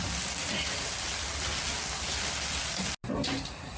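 Octopus and vegetable stir-fry (nakji-bokkeum) sizzling steadily in a frying pan on a gas stove as seasoning sauce is poured in. The sizzle cuts off abruptly about three seconds in, followed by a few light clicks and knocks.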